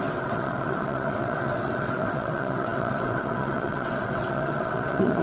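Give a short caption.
Mechmate CNC router spindle running steadily at 10000 rpm as a 6 mm carbide endmill mills 10 mm S355MC steel plate.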